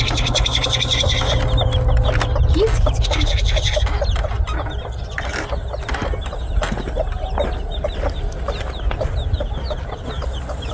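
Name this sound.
bird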